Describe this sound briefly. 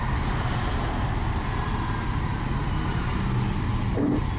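Road traffic in a city, a steady low sound of passing cars that swells and eases.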